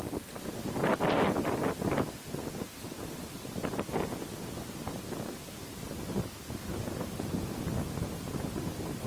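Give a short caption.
Modified off-road 4x4's engine revving in uneven bursts under load as it climbs a steep dirt bank, with sharp knocks along the way.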